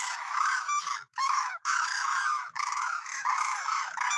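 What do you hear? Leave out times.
A flock of demoiselle cranes calling continuously, many calls overlapping with no pause, broken only by a few brief gaps.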